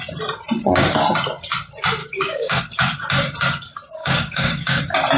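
Metal spoon scooping hot frying oil in a pan and ladling it over frying rghaif dough, each stroke a short splash and sizzle with the spoon clicking on the pan, about three a second. There is a brief pause about three and a half seconds in. The hot oil is basted on so the dough puffs up.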